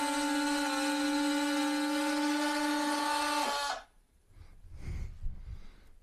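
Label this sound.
landing gear retract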